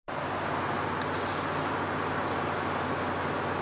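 Steady road and engine noise inside a car's cabin while driving on a highway, with a low hum underneath.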